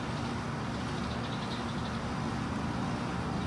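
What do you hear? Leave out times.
Steady low hum of outdoor urban background noise, with a few faint, scattered chirps from house sparrows in a bush.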